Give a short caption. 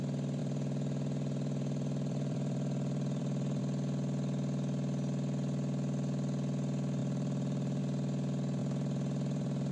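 Sustained low drone tone with a stack of overtones, driving cymatic ripple patterns.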